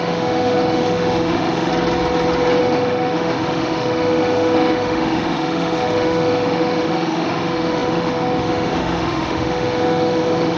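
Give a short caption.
Small benchtop bandsaw running steadily, its blade cutting through an orange, with a constant motor hum.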